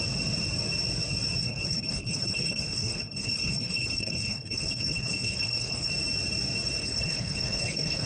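Cicadas singing in a steady, unbroken high-pitched tone over a low background rumble.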